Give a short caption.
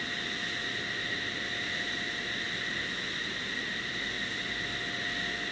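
Jet turbine running steadily on the Turkish National Combat Aircraft prototype: an even, high whine over a loud rushing hiss, with a fainter lower tone that comes and goes.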